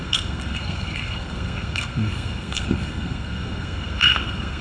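Mouth sounds of a person eating instant ramen noodles: chewing with a few faint wet clicks, then one loud sharp smack about four seconds in as a forkful of noodles goes into the mouth.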